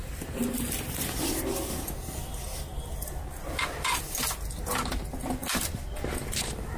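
Handling noise from a plastic toy backhoe on a toy truck's plastic bed: short sharp clicks and knocks, about six in the second half, one louder than the rest, over a faint steady background.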